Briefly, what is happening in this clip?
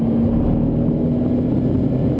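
Air-cooled Porsche 911 flat-six engine pulling hard under load at track speed, its pitch climbing in long runs.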